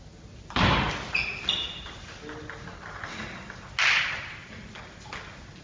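Table tennis rally in a sports hall: a loud, sharp hit about half a second in, with echo, then small clicks of the ball and brief squeaks of shoes on the hall floor. A second loud smack with echo comes about three and a half seconds in.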